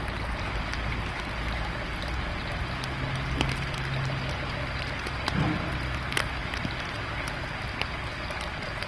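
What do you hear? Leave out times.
Steady background hiss with a low hum and scattered faint ticks.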